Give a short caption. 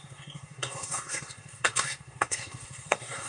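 A steel spatula stirring fried greens and scraping and tapping against a metal wok as they are scooped out onto a plate, with a light sizzle from the pan. A steady low hum runs underneath.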